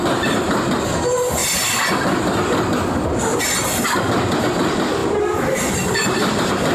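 Freight train's covered hopper cars rolling past close by: a steady, loud rumble and clatter of steel wheels on rail, with higher-pitched swells coming and going every second or so.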